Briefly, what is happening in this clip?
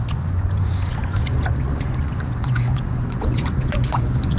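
Close-up splashes, drips and trickles of river water as a just-landed trout is handled, with scattered sharp clicks and dripping blips over a steady low rumble.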